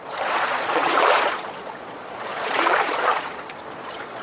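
Rushing water, swelling up twice, about a second in and again around three seconds, then easing off.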